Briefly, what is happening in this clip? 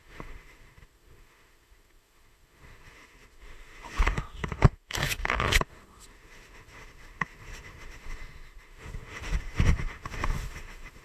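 Wind and handling noise on a body-worn camera's microphone.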